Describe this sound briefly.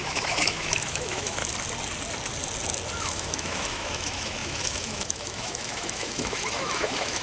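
Small electric motor and propeller of a homemade styrofoam toy boat running as it moves across the water, over a steady low hum and water lapping.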